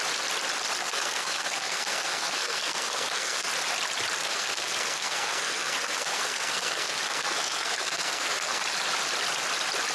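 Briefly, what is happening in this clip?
Steady rushing of a shallow stream flowing over rocks.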